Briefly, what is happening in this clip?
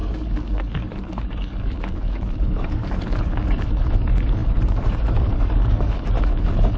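Mountain bike rolling along a trail, heard from a GoPro: a steady hiss of tyres on the trail surface over heavy wind rumble on the microphone, with scattered clicks and rattles from the bike.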